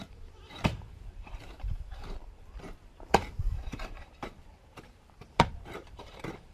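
Hoe blade chopping into packed earth and scraping it level, three sharp strikes about two seconds apart with fainter knocks and scrapes between.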